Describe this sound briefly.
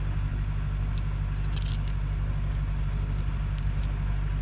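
Tractor engine running at a steady speed, with scattered metallic clinks and jangles over it.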